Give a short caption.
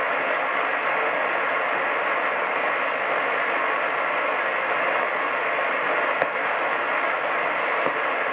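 Medium-wave AM radio reception giving a steady static hiss with no programme heard, cut off above about 4 kHz. A few faint clicks come through.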